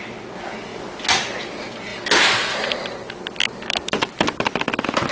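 A single sharp click, then a short loud noisy burst, then a run of sharp clicks and snaps that comes quicker and quicker.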